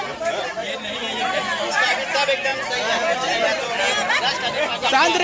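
A crowd of people chattering, many voices talking over one another.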